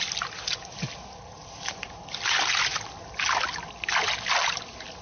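Hands groping through shallow muddy paddy water, making a run of irregular splashes and sloshes. The loudest comes about two and a half seconds in, and a few more follow close together near the middle.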